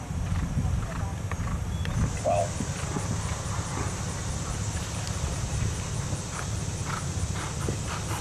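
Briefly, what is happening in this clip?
Horse cantering over turf.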